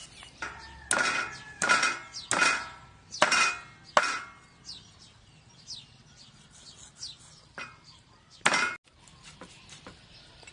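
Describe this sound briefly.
A knife chopping through raw pork ribs on a wooden chopping board: sharp chops, several close together early on.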